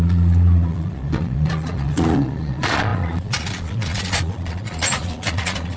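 An engine running, its low hum stepping down in pitch over the first few seconds. Sharp metallic clanks and clinks of steel hand tools are scattered through it, the loudest about two seconds in.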